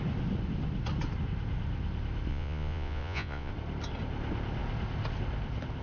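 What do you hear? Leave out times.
Sailboat's inboard auxiliary engine running steadily at low speed while the boat creeps up to a mooring ball.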